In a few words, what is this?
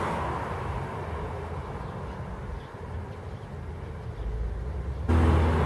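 background noise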